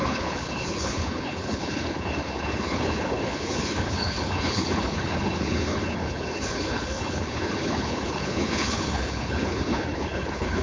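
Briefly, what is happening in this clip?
Freight train rolling past: a steady rumble of wheels on rail with irregular clicks from the rail joints and a thin, steady, high squeal throughout.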